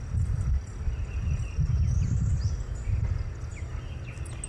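Low, gusty rumble of wind and handling noise on a phone's microphone, with faint short chirps of small birds in the background.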